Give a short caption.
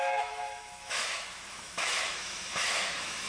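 Narrow-gauge steam locomotive starting off.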